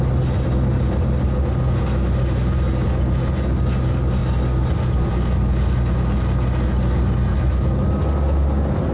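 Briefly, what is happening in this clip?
Small forest-railway diesel locomotive engine running under way, heard loud from inside its cab.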